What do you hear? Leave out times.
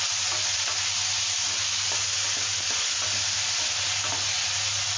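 Freshly added chopped tomatoes sizzling in hot oil in a kadhai and being stirred with a wooden spatula: a steady frying hiss.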